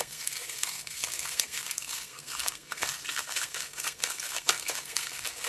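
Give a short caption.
Plastic bubble wrap crinkling and tearing as it is cut and pulled open with a folding knife, a dense run of crackles and small clicks.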